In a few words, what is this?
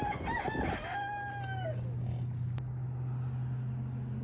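rooster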